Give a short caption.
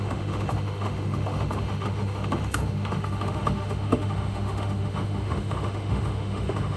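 Candy Smart front-loading washing machine turning its drum in the wash cycle.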